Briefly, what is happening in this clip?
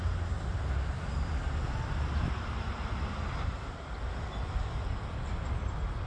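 Steady outdoor rumble and hiss with wind buffeting the microphone in low, uneven gusts.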